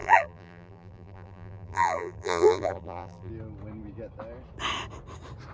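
Women talking and laughing, with a breathy gasp-like laugh about four and a half seconds in, over a low steady hum.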